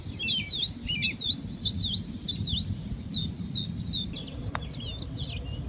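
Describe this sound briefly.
Birds chirping in many quick, short calls over a low, uneven rumble of wind on the microphone.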